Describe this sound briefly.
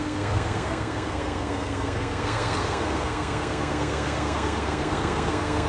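ET122-1000 'Setsugekka' diesel railcar idling with a steady hum and a held tone.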